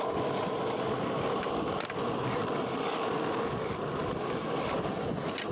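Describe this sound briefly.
Skateboard wheels rolling loudly over rough, worn asphalt.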